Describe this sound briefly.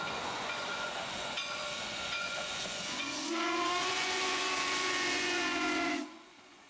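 Reading and Northern 425, a 4-6-2 Pacific steam locomotive, moving slowly past with its bell ringing in steady, even strokes over the rumble and hiss of the engine.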